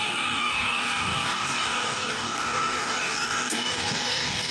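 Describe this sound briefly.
Electric pipe threading machine running with a steady motor whine.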